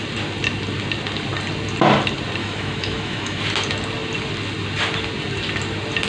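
Chopped garlic and cumin seeds frying in hot peanut oil in a nonstick pan: a quiet steady sizzle with scattered small pops, and one louder click about one and a half seconds in.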